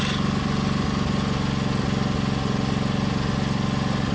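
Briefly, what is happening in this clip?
A motor runs steadily.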